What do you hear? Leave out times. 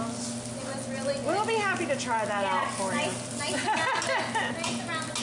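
Zucchini slices sizzling in a pan on a gas range over the steady hum of the range hood fan, while a utensil stirs in a metal mixing bowl.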